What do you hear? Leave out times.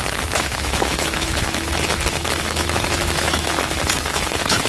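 A mattock chopping into wet, stony soil.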